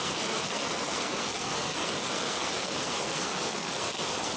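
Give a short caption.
Steady rain: an even hiss of falling rain with scattered faint drop ticks.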